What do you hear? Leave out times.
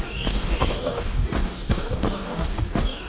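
A runner's footsteps on a packed dirt forest path in a quick, steady rhythm, with his breathing, and birds chirping now and then.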